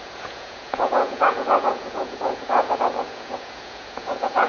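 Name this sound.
pen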